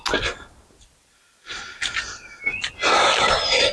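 A man sighs heavily, a breathy exhale about three seconds in, with a few faint clicks of handling before and after.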